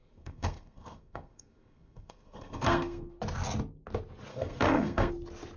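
Kitchen knife cutting the seal stickers on a cardboard phone box, with scraping and several sharp knocks of the box and knife against a wooden desk, the loudest about three seconds and five seconds in, some with a brief ringing after them.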